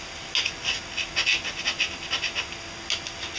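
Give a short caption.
Thin steel scriber scratching marking lines onto a flat steel bar, drawn along a plastic speed square: a quick run of short, faint scraping strokes.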